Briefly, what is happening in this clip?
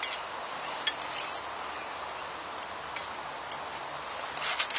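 Wood fire crackling in a tin-can hobo stove: irregular sharp pops and cracks over a steady hiss.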